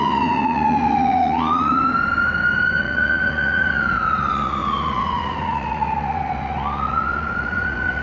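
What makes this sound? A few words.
ambulance siren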